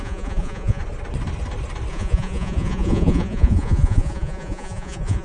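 Fishing boat's engine idling, a steady low rumble that grows louder for a moment around the middle.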